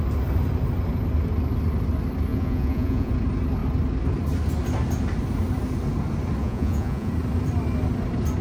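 Scania OmniCity bus heard from inside, with a steady drone from its diesel engine and engine cooling fan under a haze of road noise.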